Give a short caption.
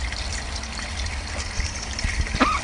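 Indian Runner duck dabbling, its bill sifting and splashing in shallow trickling water.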